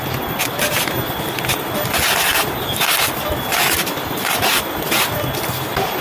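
Rustling and scraping of long leaves and plastic raffia string being handled and pulled tight while tying the leaves to a bamboo batten for thatch: about five short rustles in the middle, a little under a second apart.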